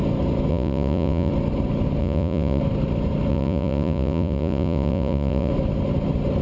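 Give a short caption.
Cruiser motorcycle engine running steadily at highway cruising speed, with a constant low rush of noise underneath.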